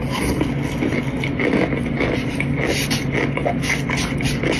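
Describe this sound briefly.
A white plastic fork scraping and scooping raw Argo cornstarch off a plate, with soft crunching of the packed powder being chewed.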